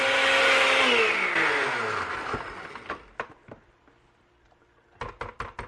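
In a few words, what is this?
blender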